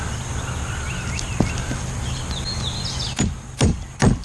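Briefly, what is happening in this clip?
Hammer driving a nail through a paper target and cardboard into an oak board.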